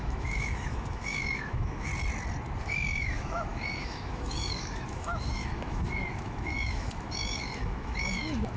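A bird calling over and over in short, harsh calls, roughly one and a half a second. Another bird gives a lower call now and then, over waterbirds on a lake.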